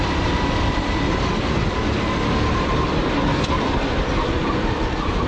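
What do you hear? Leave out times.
A SODI GT5R rental kart's 270 cc, 9 hp four-stroke engine at racing speed, heard from on board.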